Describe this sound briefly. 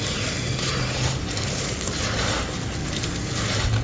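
Dry sand-cement crumbles being crushed and rubbed between bare hands in a terracotta clay pot: a continuous gritty crunching and crackling of breaking lumps and trickling grains.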